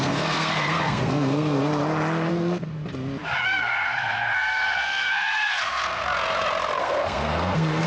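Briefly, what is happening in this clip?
Rally cars at full attack in quick succession, their engines revving hard and rising in pitch, with loose gravel spraying.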